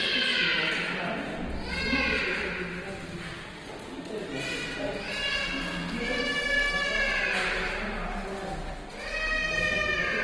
(binaural recording) recorded inside a clinic. patients talking with each other, phone ringing at the reception. crying children as there is a separate department for treating their diseases. doctors leaving their offices, slamming and locking the doors. it's a big empty space with a few benches, thus the specious reverberation. (roland r-07 + luhd PM-01 bins)
wielkopolskie, Polska